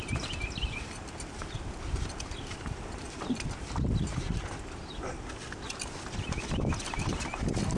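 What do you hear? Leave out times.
Footsteps in sandals on a wooden boardwalk.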